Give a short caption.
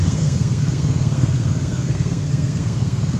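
Steady low rumble with a faint hiss over it, unchanging and without distinct events.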